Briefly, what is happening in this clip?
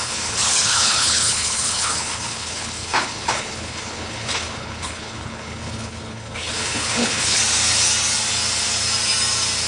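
Tools working, with scraping and rubbing and a few sharp clicks, over a steady low hum.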